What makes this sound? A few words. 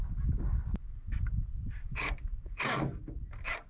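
cordless drill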